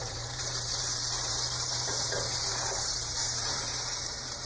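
Floured yellowtail snapper fillet sizzling in hot coconut oil in a stainless steel skillet, frying on its second side: a steady hiss that swells slightly through the middle and eases near the end.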